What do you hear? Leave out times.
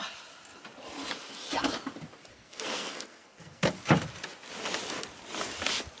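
Milled lumber boards being shifted in a pickup truck bed: irregular wooden knocks and scraping as boards are slid and set down.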